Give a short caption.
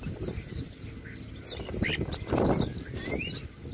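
A small flock of starlings calling, many short high whistles that slide downward, one after another.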